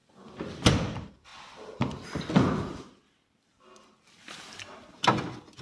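Refrigerator and freezer doors being shut and opened, with a plastic bottle handled inside: four separate thuds and clunks, the loudest about a second in.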